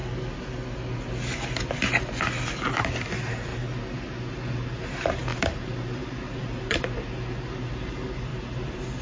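Steady low room hum, broken by about six sharp clicks and knocks of kitchen handling, a fork and a bowl being handled, in three small groups between about one and a half and six and a half seconds in.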